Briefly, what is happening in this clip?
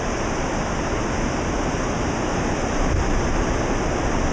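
Ocean surf breaking below the cliffs: a steady, even wash of waves, with a few brief louder bumps along the way.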